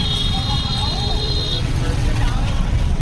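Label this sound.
vehicle ride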